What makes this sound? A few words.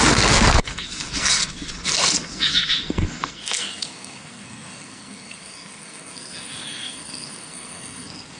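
footsteps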